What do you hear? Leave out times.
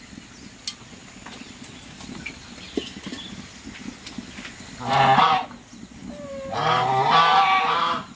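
Wood fire crackling in a clay stove.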